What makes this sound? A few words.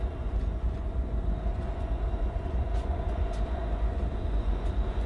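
diesel locomotive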